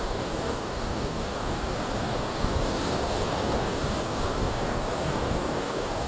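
Rough ocean surf breaking and washing over rocks: a steady rushing wash.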